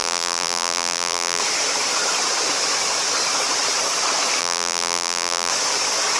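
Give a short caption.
Steady rush of stream water flowing through a narrow rock gorge, an even hiss-like wash that doesn't change.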